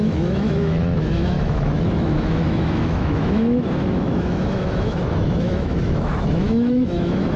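Dirt bike engine heard from on board while riding, revving up and shifting: the engine pitch climbs and then drops sharply at each upshift, about halfway through and again near the end.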